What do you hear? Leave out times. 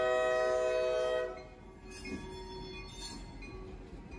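Diesel locomotive air horn, an SD40-2 blowing for a grade crossing.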